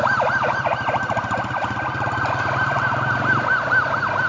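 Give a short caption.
Emergency vehicle siren on a fast yelp.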